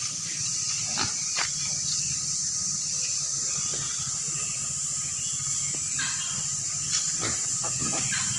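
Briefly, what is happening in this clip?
A native black sow and her piglets grunting.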